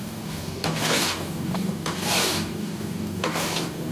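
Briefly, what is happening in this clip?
Long wooden paddle scraping and stirring a thick, sticky wajit mixture of coconut and sugar in a large metal wok.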